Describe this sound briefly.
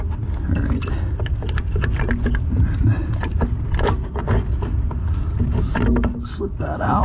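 Irregular metallic clicks, taps and scrapes from hand work on an OMC Stringer outdrive's electric tilt motor: its quarter-inch mounting bolts being turned out by hand and the motor worked loose from its mount.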